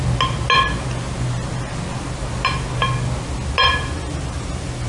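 Metal spoon clinking against the side of a glass bowl as it works through a chunky diced filling: five short clinks, each with a brief glassy ring, in two pairs and then a single loudest one about three-quarters of the way through.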